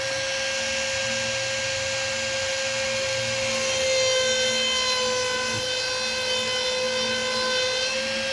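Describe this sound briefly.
Dremel rotary tool running at high speed with a steady high whine as its bit grinds plunge cuts into pine. The pitch dips slightly several times as the bit bears into the wood.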